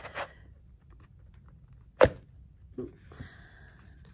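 A small cardboard drawer box being handled as its drawer slides out of the sleeve: a brief rustle, one sharp tap about two seconds in, then a softer knock and a short scraping slide of card on card.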